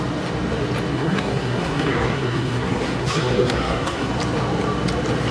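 Close-up eating sounds: chewing, with scattered small clicks of chopsticks and spoons on bowls, over a steady room hum.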